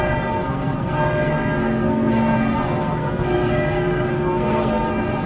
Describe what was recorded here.
yard ambience at Gospejna ulica, bells from the nearby church at noon, hum of many aircons, (SD702 Audio Technica BP4025)